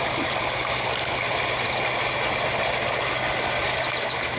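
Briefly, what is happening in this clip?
Water pouring from a corrugated drainage pipe and splashing into the water below, a steady rushing.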